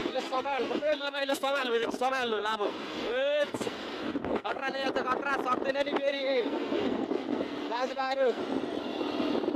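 A man's voice talking almost continuously over steady wind and traffic noise from riding along a road.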